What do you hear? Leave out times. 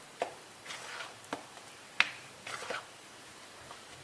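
A hand mixing fish paste with tapioca flour in a plastic bowl: soft, faint squishes and scattered light taps.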